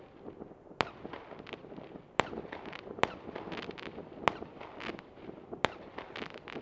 Casa do Castelo, Colmeosa - Countryside NYE fireworks from a distance
Recorded in the woods of a secluded house not far from Santa Comba Dão. Fireworks celebrating the beginning of 2020 are heard from a distance in an otherwise quiet place. This was recorded a few minutes after midnight with the internal XY mic of a Zoom H2n.